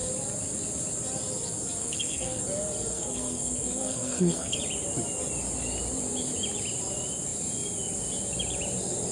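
Steady high-pitched shrilling of an evening insect chorus, with short chirping calls repeating about once a second over it. One brief thump sounds a little before the middle.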